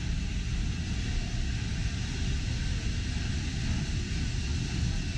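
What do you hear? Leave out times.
Steady machinery din inside a Liberty ship's engine room while underway: the triple-expansion steam engine and its auxiliary pumps running together, with a strong low rumble under an even clatter and hiss.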